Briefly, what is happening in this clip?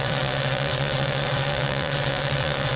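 WLToys Q222G toy quadcopter's motors and propellers running, heard from its onboard camera. It is flying in altitude-hold mode, and the buzzing whine stays steady and loud while its pitch wavers slightly.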